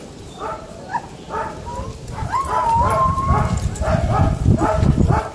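Harnessed huskies of a sled-dog team whining and yipping in short repeated cries, with one longer wavering whine about two and a half seconds in. A low rumbling noise runs under them in the second half.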